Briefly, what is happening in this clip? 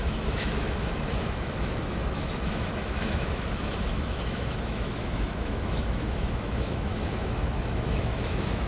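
Freight train of lumber-loaded flatcars rolling past: a steady rumble of steel wheels on rail, with a few sharp clicks now and then.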